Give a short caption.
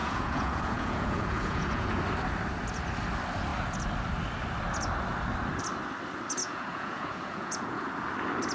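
Distant Beechcraft King Air 350 twin turboprop droning steadily as it flies over.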